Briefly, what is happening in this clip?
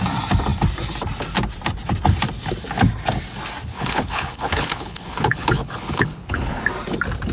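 Cloth rubbing and scraping over the car's plastic dashboard and center console, with irregular small clicks and knocks of handling.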